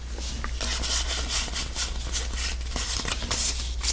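Pokémon trading cards sliding and rubbing against each other in the hands as a freshly opened pack is sorted through: a faint run of soft scrapes, about three a second.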